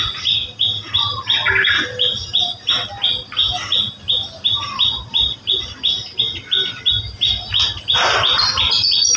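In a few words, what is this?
chirping animal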